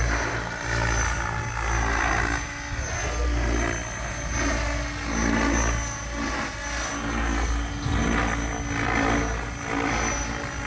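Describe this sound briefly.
SAB Raw Piuma 700 electric RC helicopter in flight, on a 12s setup with a Scorpion 4035-560KV motor: a continuous rotor whoosh and motor whine. It swells and fades several times as the helicopter passes back and forth.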